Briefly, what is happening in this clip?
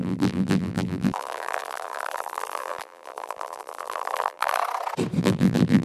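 A knife blade slitting lengthwise through a corrugated cardboard box.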